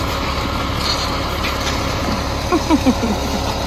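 Concrete mixer truck's diesel engine running steadily while it discharges down the chute. About three seconds in, three or four short falling squeaks cut through.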